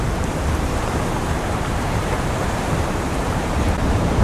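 Steady wind buffeting the microphone over the wash of the sea against the rocks, getting a little louder near the end.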